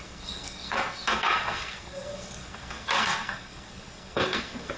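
A wooden cutting board and a metal serving tray knock and clatter as they are moved and set down on a tabletop. There are a few light knocks about half a second in, a sharper clatter, the loudest, a little past two and a half seconds in, and two more knocks about four seconds in.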